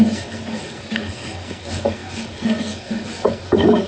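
A rolling pin rolling puri dough out on a marble counter: soft, irregular knocks and rubs, a couple each second.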